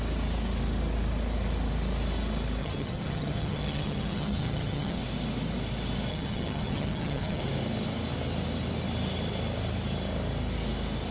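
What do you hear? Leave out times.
Airbus H135 helicopter's twin turbines running and rotors turning while it sits on the ground before takeoff: a steady turbine whine over the rotor noise.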